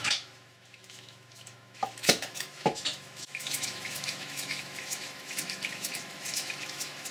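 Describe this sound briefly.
Steel gears and fittings of a Boxford lathe apron clinking and clicking as they are handled and fitted by hand.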